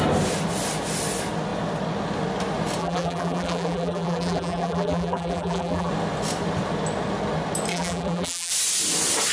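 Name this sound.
air tool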